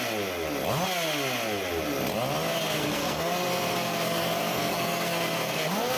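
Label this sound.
chainsaw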